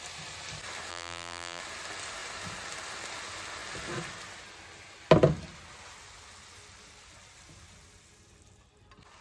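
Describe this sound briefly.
Food frying in a pan.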